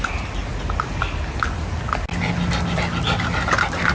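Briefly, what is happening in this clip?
Miniature Schnauzer puppies eating dry kibble from a bowl.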